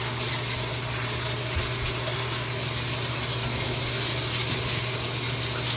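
Water running steadily into a bathtub from the tap or shower.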